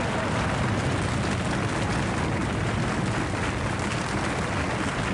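Studio audience applauding steadily, a dense unbroken clatter of clapping.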